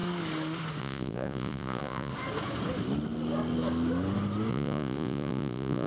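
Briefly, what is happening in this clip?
Rally cars driving flat out on a stage.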